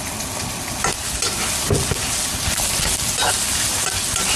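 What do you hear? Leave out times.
Food frying in a pan.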